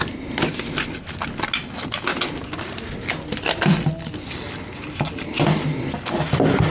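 Handling noise as a 3.5-inch hard drive is worked out of a metal external drive enclosure: irregular clicks and knocks of metal parts, with crinkling of adhesive foil tape.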